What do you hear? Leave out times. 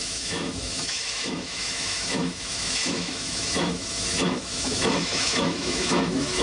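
Exhaust of the LB&SCR A1X 'Terrier' tank engine No. 32678 getting under way.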